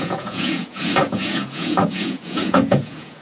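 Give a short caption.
Bow drill running.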